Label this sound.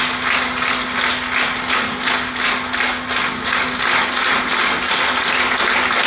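audience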